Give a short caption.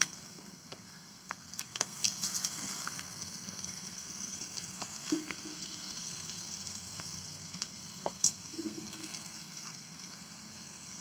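Chopped onions sizzling in hot oil in a steel kadhai.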